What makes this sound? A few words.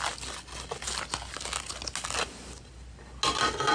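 slime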